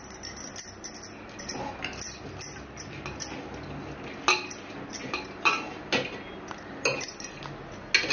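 A steel serving spoon clinking and scraping against a stainless-steel pot: a string of sharp metallic taps at uneven intervals, the first few with a brief high ring.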